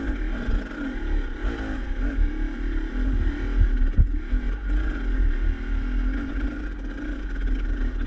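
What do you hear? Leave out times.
KTM dirt bike engine revving up and down as the bike climbs a steep, rocky single-track trail, its pitch rising and falling with the throttle. Knocks from the rocky ground and a steady low rumble run under it.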